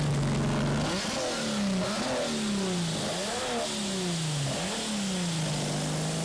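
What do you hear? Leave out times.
Ford Falcon's inline-six, fitted with six individual throttle bodies and velocity stacks, idling and being blipped.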